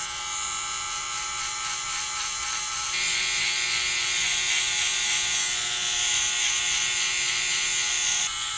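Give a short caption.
Cordless hair trimmer buzzing steadily as its blade cuts hair at the neckline and around the ear.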